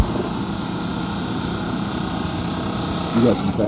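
Electric carving knife running steadily as it saws through a foam mattress, its motor noise stopping abruptly near the end.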